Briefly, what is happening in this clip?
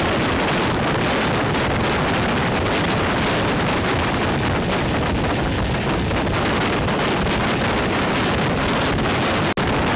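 Steady rush of wind and running noise from the Pallavan Express moving at speed, heard through the open window, with wind buffeting the microphone.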